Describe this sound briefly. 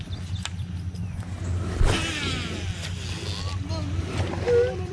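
A few sharp clicks of tackle being handled.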